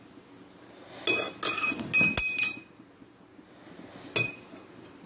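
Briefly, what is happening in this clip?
A spoon stirring coffee in a ceramic mug, clinking against its sides.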